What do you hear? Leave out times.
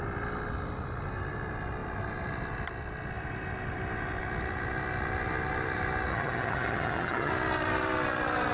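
Single-engine Piper Cub-type propeller plane flying past overhead, its piston engine droning steadily.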